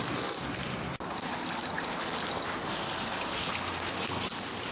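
A steady rushing noise with a few short, sharp clicks, one near the start and a pair near the end, and a brief dropout about a second in.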